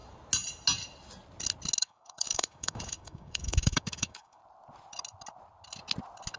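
Metal hand scraper working at rotted transom plywood: a run of sharp, irregular clicks and taps, with a heavier thump about three and a half seconds in.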